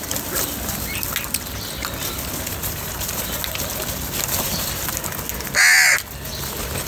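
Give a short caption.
House crows cawing.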